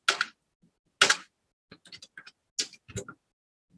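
Typing on a computer keyboard: two louder single keystrokes in the first second and a half, then a quick, uneven run of lighter key taps from about two seconds in.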